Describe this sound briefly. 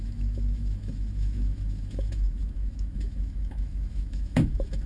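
Plastic-wrapped blocks of cigarette packs being handled and pulled out of a hidden floor cavity in a car.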